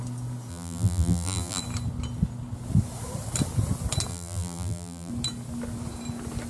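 Metal climbing hardware (carabiners and cams on a harness gear rack) clinking in a handful of sharp, irregular clinks, with low thuds and scuffs of movement on the rock.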